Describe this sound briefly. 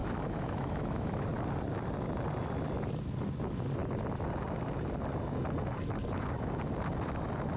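Steady wind rushing over the microphone of a motorcycle at road speed, with the bike's engine and tyre noise underneath.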